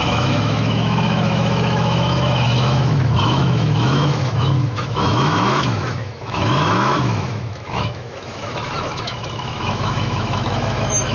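Engine of a Jeep-bodied 4x4 trial buggy working under load on a rock climb, held at steady revs at first, then revved up and down several times in quick succession about halfway through before settling back to steady revs near the end.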